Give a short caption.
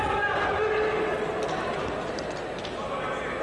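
Indistinct voices calling out across an arena hall.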